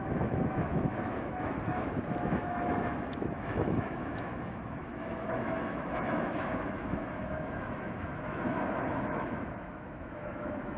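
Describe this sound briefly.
Boeing 787 jet climbing out after takeoff, its engine noise steadily fading as it moves away. A faint whining tone rides on the rumble and drops slightly in pitch.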